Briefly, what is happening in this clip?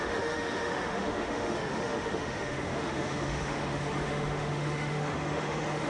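Inside the cockpit of the Venturi Buckeye Bullet 2 hydrogen fuel-cell electric streamliner at speed: the electric drive's whine climbs steadily in pitch over a loud rush of wind and rolling noise.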